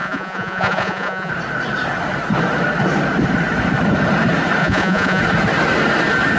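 Subway train approaching on the track, growing steadily louder, its wheels clacking over rail joints under a steady high whine.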